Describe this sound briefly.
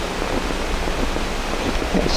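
Steady hiss and low hum of an old 16 mm film soundtrack.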